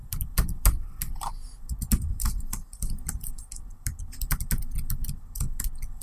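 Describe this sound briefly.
Typing on a laptop keyboard: a continuous stream of quick key clicks at an uneven pace, broken by a few short pauses.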